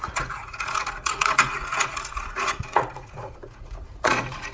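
Two 14-2 plastic-sheathed electrical cables being pulled through the knockout of a blue plastic electrical box: a run of scraping and rustling with scattered small clicks as the sheathing and wires rub against the plastic.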